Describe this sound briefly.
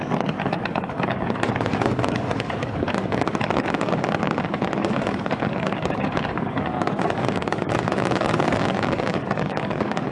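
Aerial fireworks display: a dense, unbroken run of bangs and crackling bursts, with crowd voices mixed in.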